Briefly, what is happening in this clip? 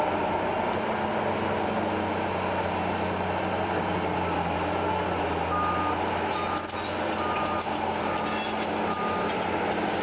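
Liebherr 944C hydraulic excavator's diesel engine running steadily with a low hum.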